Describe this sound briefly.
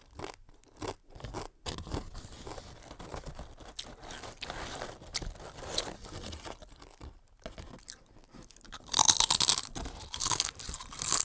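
Crunching and chewing of Artisan Tropic sea-salt cassava strips.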